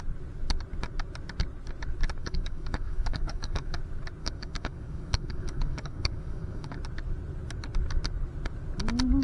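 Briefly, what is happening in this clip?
Low wind rumble and rolling noise from riding a bicycle, with many sharp, irregular clicks and ticks throughout.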